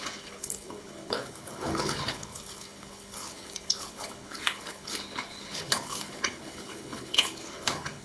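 Close-miked chewing of a soft dessert pizza slice spread with Nutella and topped with strawberries and marshmallow: quiet, wet mouth clicks and smacks at irregular intervals.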